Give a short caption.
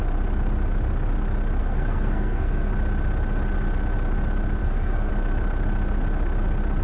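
Helicopter in steady flight: constant engine and rotor noise with a steady high-pitched whine running through it.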